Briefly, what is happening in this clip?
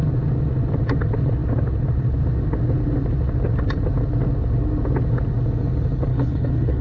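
Steady low rumble of a car being driven on the road, from engine and tyres.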